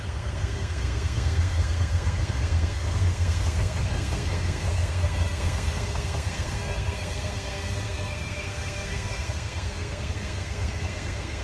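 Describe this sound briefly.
Double-stack intermodal freight cars rolling past on steel rails: a steady, heavy low rumble of wheels on track.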